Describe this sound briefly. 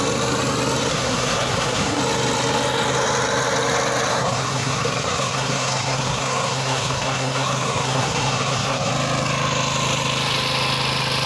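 Small petrol engine of a walk-behind fodder reaper running steadily while its cutter bar mows through grass.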